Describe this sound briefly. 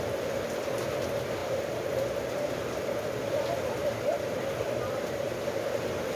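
Steady rain falling, an even hiss that keeps the same level throughout.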